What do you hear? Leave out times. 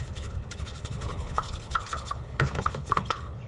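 A thin hand tool scraping and ticking against the metal of the BMW S65 V8's individual throttle bodies during cleaning.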